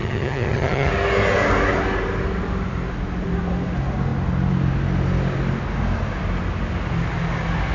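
Road traffic on a rain-wet street: vehicles drive past over a steady low engine hum. One swells past about one and a half seconds in, the loudest moment, and another near the end.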